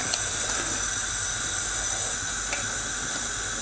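Steady hiss of a saucepan of thick barbecue sauce heating on a gas hob, with a faint pop or two from the bubbling sauce.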